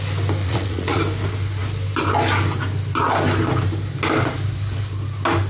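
A metal spoon stirring and scraping through a tomato and raw-banana curry in a metal pot on the heat, a scrape about once a second, over a low sizzle.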